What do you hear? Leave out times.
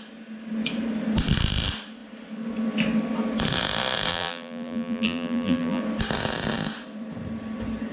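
MIG arc from a Vulcan OmniPro 220 welder making tack welds to fix a pipe onto a plate.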